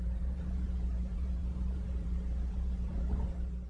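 Steady low hum with a few even pitches and a faint hiss, fading out near the end.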